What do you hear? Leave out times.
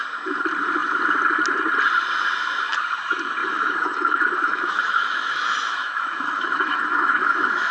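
A scuba diver breathing through a regulator underwater.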